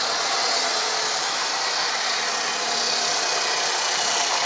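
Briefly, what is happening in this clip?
Model railway train running on sectional track: a steady electric motor whine that drifts slowly in pitch, with wheels rattling along the rails.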